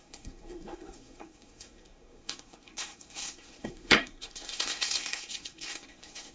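Basketball trading cards being handled and flicked through in nitrile-gloved hands: a quiet run of short, irregular rustling and crinkling scrapes, the loudest about three and a half seconds in.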